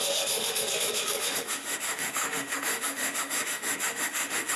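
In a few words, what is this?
hand sanding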